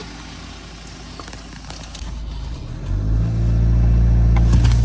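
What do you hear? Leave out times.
Mahindra Scorpio N's engine heard from inside its cabin, accelerating hard from a standing drag-race launch with traction control off.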